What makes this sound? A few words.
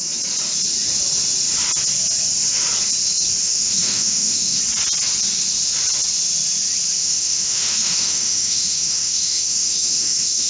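cicada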